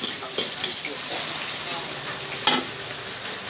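Vegetables sizzling as they are stir-fried in a steel wok, with a steady hiss. A metal ladle scrapes and knocks against the wok several times, loudest about three quarters of the way through.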